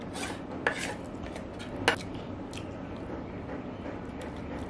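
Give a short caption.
A steel spoon clinking and scraping against a plate as gravy is served.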